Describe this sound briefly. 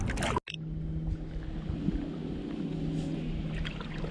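Kayak paddling on a river: water splashing and dripping off the paddle, with wind on the microphone.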